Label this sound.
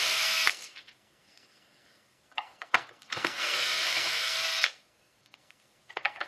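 cordless drill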